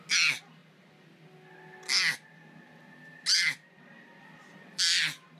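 A baby squealing four times in short, high-pitched shrieks about a second and a half apart.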